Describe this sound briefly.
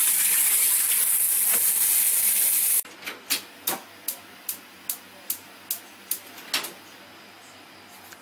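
Kitchen tap running into a sink over a plastic colander of raw chicken wings as they are rinsed.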